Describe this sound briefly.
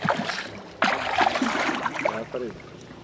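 Wels catfish splashing at the surface beside the boat as it dives away after release.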